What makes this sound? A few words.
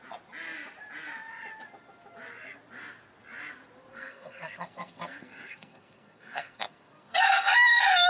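rooster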